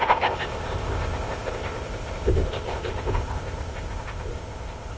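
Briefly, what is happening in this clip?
Steam locomotive working a passenger train, a rapid run of exhaust beats with rail noise, fading away steadily as the train draws off into the distance.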